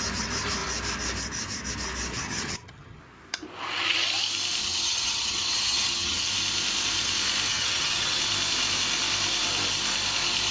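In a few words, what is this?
bench grinder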